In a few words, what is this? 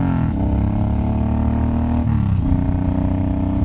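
motorcycle engine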